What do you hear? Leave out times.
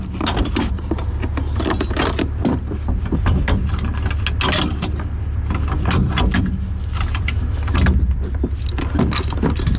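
Steel latch hardware and a chain on a chip truck's rear tailgate being handled: repeated metallic clanks, clicks and jingling rattles. A truck engine idles steadily underneath.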